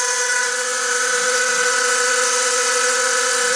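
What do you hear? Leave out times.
A rotary-tool spindle on a 3D-printed CNC mill runs with a steady whine while its 2 mm two-flute end mill cuts 1 mm deep into chipboard, with a hiss from the cutting.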